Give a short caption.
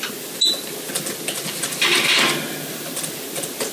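Cockatiel moving about its cage.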